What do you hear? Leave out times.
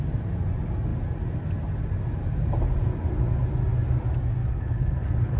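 Steady road and engine rumble inside a car's cabin at highway speed.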